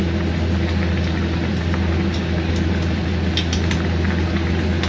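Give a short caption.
A steady low machine hum, with a few light metallic clinks of utensils against a steel pan.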